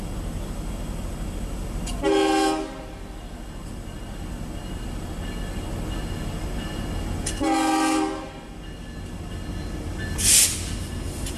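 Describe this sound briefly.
Diesel freight locomotive's air horn sounding the grade-crossing signal: long, long, short, long.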